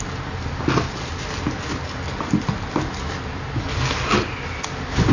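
Cardboard boxes and plastic packaging being handled: scattered short knocks and rustles, with a louder low knock near the end.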